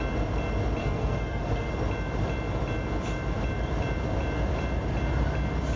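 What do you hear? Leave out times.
BNSF diesel-electric freight locomotives passing slowly at close range, their engines running with a steady low rumble as they pull a train of coal hoppers.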